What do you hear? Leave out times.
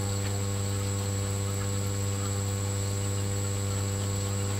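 Steady electrical mains hum, low and unchanging, with a thin high whine above it.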